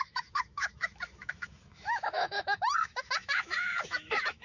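A small child laughing hard: quick bursts of giggling, about five a second, then from about one and a half seconds in, long high-pitched squealing laughs that rise and fall.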